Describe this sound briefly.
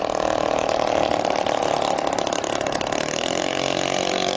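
Small two-stroke moped engine running and revving as the rider pulls away.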